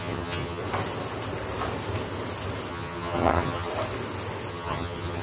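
Chopped onions and whole spices sizzling in hot oil in a non-stick wok. A spatula stirs them, scraping and tapping the pan now and then, louder about three seconds in and again near the end.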